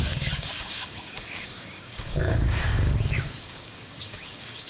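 Lion growling at a kill: a short deep rumble at the start, then a longer one about two and a half seconds in.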